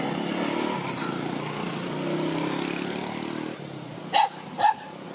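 A motor vehicle engine running steadily, which cuts out about three and a half seconds in. Then a puppy gives two short, sharp yaps about half a second apart.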